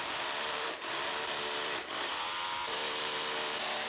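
Cordless hammer drill boring a bracket hole into a plastered wall, running at full speed with two brief dips about one and two seconds in.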